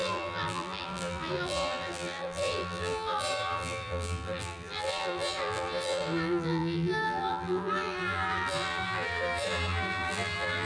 Taipei City Hakka Cultural Park - Hakka Culture Traditional Ceremony
Hakka Culture Traditional Ceremony, Binaural recordings, Sony PCM D50 + Soundman OKM II